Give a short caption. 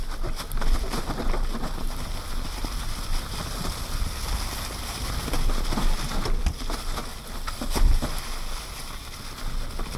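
Mountain bike tyres rolling and crackling through dry fallen leaves on a downhill trail, with many small clicks and knocks as the bike rattles over the ground. A steady low rumble of wind on the microphone runs underneath.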